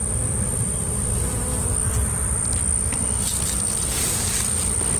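A honeybee swarm humming steadily as the mass of bees crawls over the grass and up into the hive, with a thin, steady high-pitched whine underneath.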